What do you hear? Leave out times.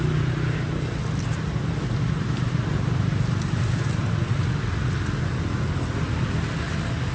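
Steady low engine rumble, like a motor vehicle running.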